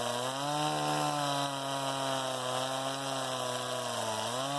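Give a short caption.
STIHL MS 260 two-stroke chainsaw running at full throttle, bucking a log.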